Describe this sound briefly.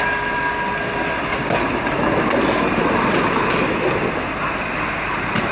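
Munich M-type tram car rolling past close by.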